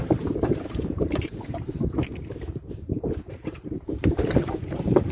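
Wind buffeting the microphone in an uneven low rumble, with scattered small clicks and knocks.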